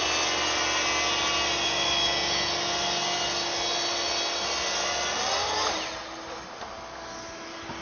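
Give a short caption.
Kreg plunge-cut track saw starting up and running along its track, cutting through a sheet of plywood.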